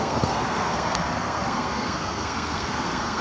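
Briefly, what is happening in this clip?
Steady, even roar of a distant airplane overhead, with a steady high hiss above it.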